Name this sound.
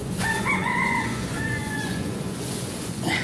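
rooster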